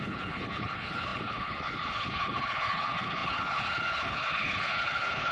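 Boeing B-52 Stratofortress's eight jet engines running at high power as the bomber rolls down the runway: a steady rushing noise with a high whine on top, growing slightly louder.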